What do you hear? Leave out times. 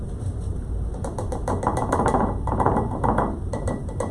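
Handheld powdered-sugar sifter being worked over a cake.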